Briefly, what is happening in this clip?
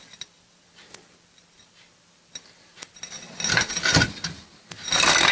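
Rusty steel parts being handled and shifted on a concrete floor.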